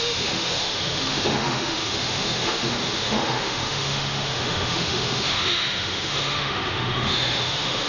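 Steady, loud hissing background noise of a large vehicle service bay.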